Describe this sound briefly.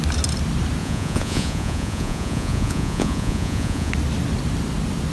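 Low, steady hum with a few faint, sharp clicks and taps.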